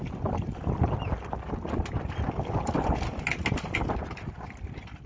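Water slapping and splashing irregularly against the hulls of a Windrider 17 trimaran under sail, with wind noise. It grows quieter near the end.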